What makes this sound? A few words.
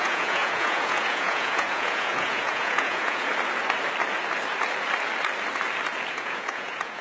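audience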